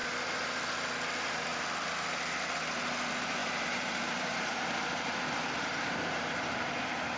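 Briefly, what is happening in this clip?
John Deere 3650 tractor's diesel engine working hard under heavy load, pulling a cultivator through clay soil.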